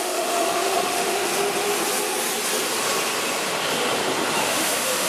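Keihan 9000-series electric train (VVVF inverter set) moving along the platform: a steady run of wheel-on-rail and car noise with a faint motor whine over it.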